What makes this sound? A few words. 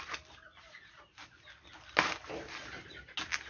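chicken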